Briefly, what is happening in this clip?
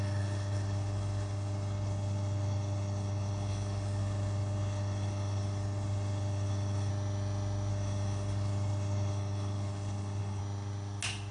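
Washing machine spin extractor motor, a capacitor-run single-phase motor on 230 V mains, running with a steady electrical hum.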